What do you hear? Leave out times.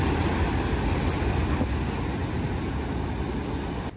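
Heavy ocean surf breaking on rocks.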